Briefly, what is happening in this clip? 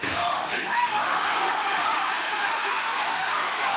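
Boxing crowd shouting and cheering loudly.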